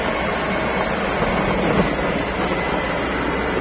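Mitsubishi Canter truck's diesel engine running and the truck rolling over a dirt road, heard from inside the cab as a steady noise, with a single light knock about two seconds in.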